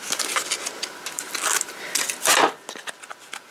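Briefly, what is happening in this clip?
Backing liners being peeled off strips of double-sided adhesive tape on a cardstock panel, with paper rustling and small ticks and clicks.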